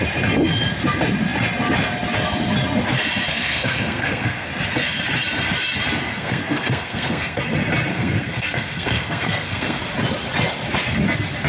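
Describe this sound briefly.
Passenger train hauled by an EP1M electric locomotive rolling past as it departs.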